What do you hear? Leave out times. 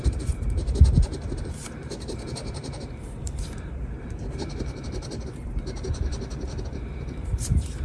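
Scraping the coating off a lottery scratch-off ticket in quick, repeated strokes, with a few sharper ticks along the way.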